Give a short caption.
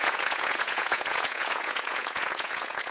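Audience applauding.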